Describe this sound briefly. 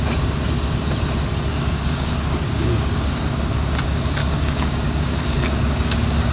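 Flatbed tow truck's engine idling steadily.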